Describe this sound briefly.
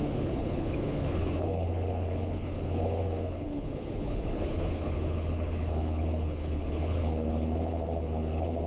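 John Deere 7530 Premium tractor's six-cylinder diesel engine running hard under load, hauling a 3000-gallon slurry tanker on the road, with a serious note.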